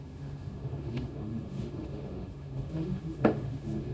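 Thick, sticky besan-and-coconut barfi mixture being scraped out of a metal kadhai into a plastic tray with a wooden spatula: faint soft squishing and scraping, with one sharp knock about three and a half seconds in.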